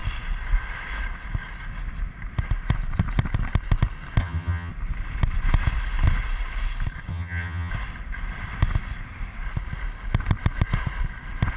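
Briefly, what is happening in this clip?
Skis sliding and scraping over groomed snow on a downhill run, a steady rushing hiss with frequent small irregular knocks and clatters, and wind buffeting the microphone.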